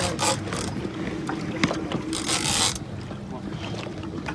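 Boat engine running steadily at idle with a low hum, overlaid by two short bursts of hiss, one at the start and one about two and a half seconds in, and a few sharp clicks.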